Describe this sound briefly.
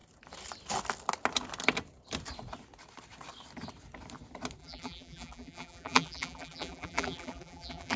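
Scattered small clicks, scrapes and rustling handling noise of a hand screwdriver undoing a screw from a plastic engine-bay panel and driving in a styling bolt with a countersunk washer.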